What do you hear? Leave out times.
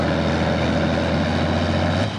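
Farm-stock diesel pulling tractor running loud and steady at high revs.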